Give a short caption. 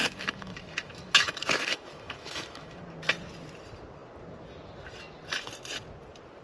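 Scraping and crunching as ash, charcoal and stones are cleared out of a stone fire ring with a shovel.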